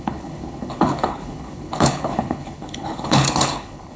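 Small screwdriver prying and scraping at the plastic clip tabs of a Bruder toy telehandler, giving scattered sharp plastic clicks and creaks, with a quick cluster of them a little after three seconds in.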